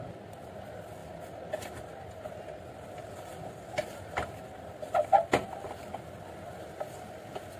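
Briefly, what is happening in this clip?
A wooden spatula knocking and scraping against the sides of an aluminium pressure cooker as raw beef and chopped onions are stirred: scattered light knocks.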